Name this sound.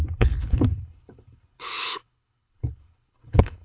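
barn owlet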